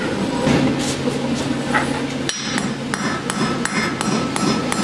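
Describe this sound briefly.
Hand hammer forging hot iron on an anvil: a long, steady run of quick blows with the anvil ringing.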